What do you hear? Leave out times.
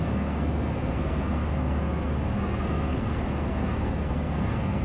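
A small shuttle boat's engines running steadily under way, a loud low drone, with the rush of the churning wake behind the boat.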